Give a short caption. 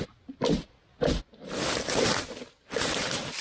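Dry dead wood cracking and snapping.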